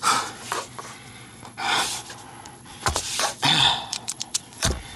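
A person gasping and sighing in short breathy bursts, the loudest about three and a half seconds in, a sigh that falls in pitch. Near the end come a few quick sharp clicks and one louder click.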